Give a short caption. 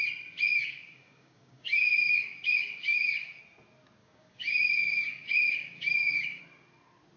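A whistle blown in Morse code.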